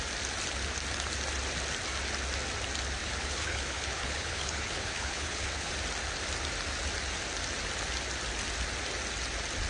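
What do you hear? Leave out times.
Light rain falling on a river and its banks: a steady, even hiss.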